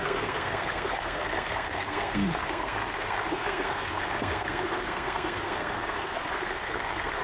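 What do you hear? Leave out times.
Steady rush of flowing water around a fishing net set in the water, with a few brief sharp sounds over it.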